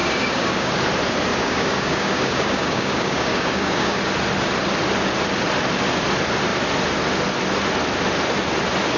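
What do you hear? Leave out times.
Steady rushing noise of a running bottling-line case conveyor and a large pedestal fan blowing nearby, with a low steady hum underneath. A single sharp click late on.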